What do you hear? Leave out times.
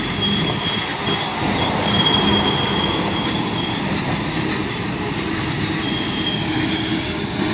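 A long Canadian Pacific freight train's cars rolling slowly past in a steady rumble.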